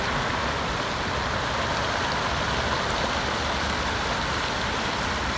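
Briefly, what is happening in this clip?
Steady rush of shallow, muddy flash-flood water spreading across a normally dry sandy desert riverbed.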